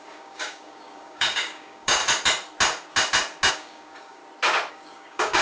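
Kitchen utensils knocking and clattering against cookware at the stove: about a dozen sharp strikes in irregular bunches, with quieter gaps between.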